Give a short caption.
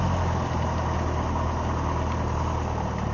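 Single-engine light aircraft's piston engine and propeller running steadily.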